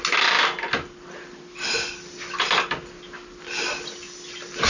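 Harley-Davidson Shovelhead stroker V-twin being kick-started. A heavy thump of the kick stroke turns the engine over near the end, but it does not fire; the rider thinks he has flooded it. Quieter scuffing sounds come in between.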